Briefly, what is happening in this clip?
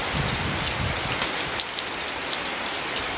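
Steady, heavy rain falling, a dense even hiss with close patter of individual drops.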